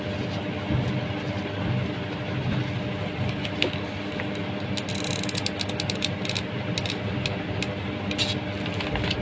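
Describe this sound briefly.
A steady low mechanical hum throughout.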